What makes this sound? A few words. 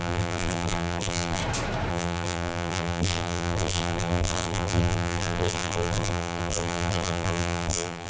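spanner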